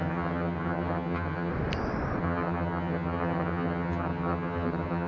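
Big river whitewater rushing steadily through a rapid, a dense even noise with no breaks.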